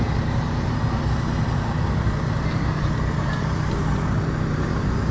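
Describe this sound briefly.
A small engine running steadily at one constant speed, with no revving, over a murmur of voices.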